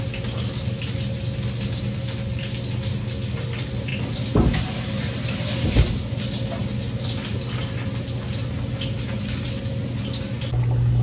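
Kitchen tap running water steadily over a low hum, with two knocks about four and a half and six seconds in. The hum grows louder near the end.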